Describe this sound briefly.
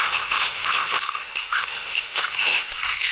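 Close-miked chewing of a mouthful of black sesame seeds: dense, continuous crunching and crackling.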